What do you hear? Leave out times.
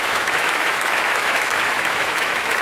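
Audience applauding.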